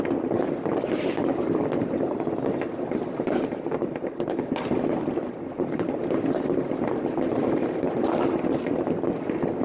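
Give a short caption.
Rockets and firecrackers going off all over a neighbourhood: a dense, unbroken run of sharp bangs and crackles, near and far.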